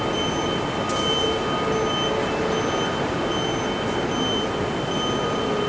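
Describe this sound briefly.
Steady machinery and power-tool noise in a large assembly hall.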